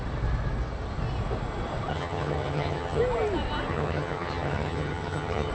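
Gerstlauer family roller coaster train rolling along its steel track, a steady low rumble.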